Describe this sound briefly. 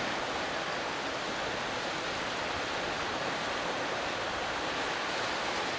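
Pacific surf washing in a narrow rocky cove.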